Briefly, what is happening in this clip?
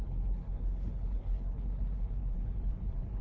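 A car driving along a road: a steady low rumble of engine and tyre noise, with a faint steady engine hum above it and scattered faint ticks.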